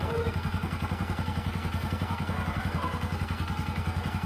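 Bajaj Pulsar NS200's liquid-cooled single-cylinder engine idling steadily, an even pulse of about a dozen beats a second. It is warming up, and its new radiator fan has not yet switched on.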